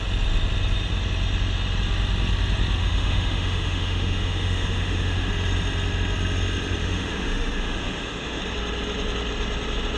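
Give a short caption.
Kubota B2650 compact tractor's three-cylinder diesel engine running steadily close by, together with its front-mount snowblower.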